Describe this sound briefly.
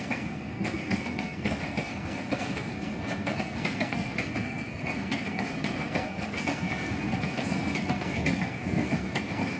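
Pakistan Railways passenger coaches of the Rehman Baba Express rolling past as the train departs, a continuous rumble with wheels clattering over rail joints and a steady high-pitched whine above it.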